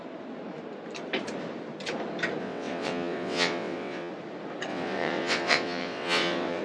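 A series of sharp clicks and knocks from a hinged worktop extension flap in a motorhome kitchen being lifted, lowered and handled, the loudest two knocks coming near the end, over steady background noise.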